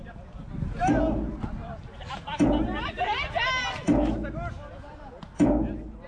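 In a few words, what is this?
drum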